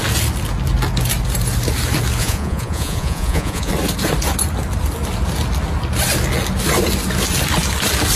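Zipper on a heavy-duty canvas paddle-board carry bag being pulled open around the bag: a long run of fine, rapid zipper-tooth ticking and scraping.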